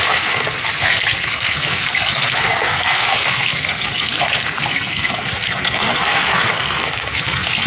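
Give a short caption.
Muddy water trickling and splashing steadily, with several louder splashes and pours as small fish and water are scooped with a plastic colander and tipped out.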